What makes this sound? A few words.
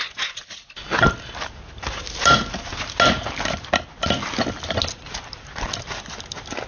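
power tool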